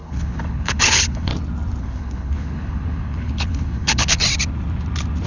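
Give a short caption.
Plastic diesel heater fuel tank being handled and pulled off its wall mount: two short scraping rattles and a couple of sharp clicks, over a steady low hum.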